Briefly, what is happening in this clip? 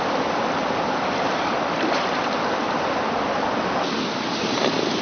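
Steady rush of flowing river water.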